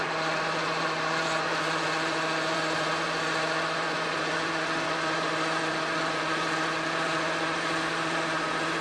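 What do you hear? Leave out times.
A metal lathe running steadily, turning down a shaft.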